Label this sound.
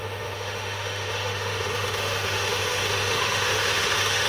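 metal lathe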